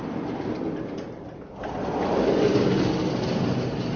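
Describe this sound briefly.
Vertically sliding chalkboard panels being pushed along their tracks, the upper and lower boards trading places.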